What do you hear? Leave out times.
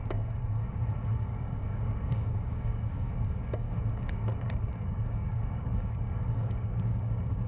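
Steady low rumble of wind and road noise on a bicycle-mounted camera's microphone while riding at speed in a pack of road cyclists, with scattered faint clicks.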